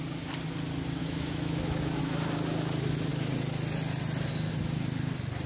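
Small boat engine running steadily, swelling to its loudest about halfway through and then fading as the boat passes.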